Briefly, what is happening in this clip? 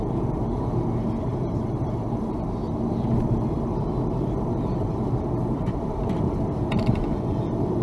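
Car running at road speed of about 60 km/h, heard from inside the cabin: steady engine and tyre noise, with occasional small clicks and rattles.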